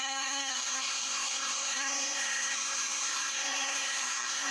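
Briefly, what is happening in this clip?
Small handheld rotary tool (miniature drill) spinning a wire brush wheel against the wheels of a model locomotive to scrub off grime.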